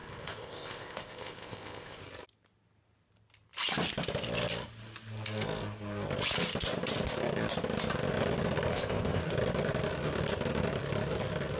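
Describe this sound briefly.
Beyblade Burst tops Z Achilles and Archer Hercules spinning in a plastic stadium: a steady rattling whir from their tips on the floor, broken by many sharp clicks as the tops collide.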